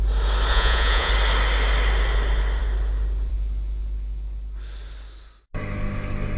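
A long, slow breath out, a sleepy sigh that swells for about two seconds and then slowly fades away over a low steady hum. Near the end, after a sudden cut, a different steady hum with faint ticks starts.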